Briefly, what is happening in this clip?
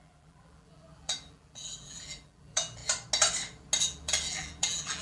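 Metal spoon scraping and clinking against a stainless steel saucepan as thick tomato and pepper paste sauce is scooped out of it, a long run of sharp clinks.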